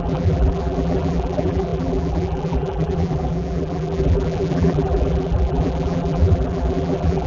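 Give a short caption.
Steady rushing wind noise with a deep rumble and a faint held tone beneath it.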